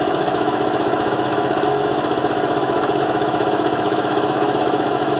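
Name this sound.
leaf blower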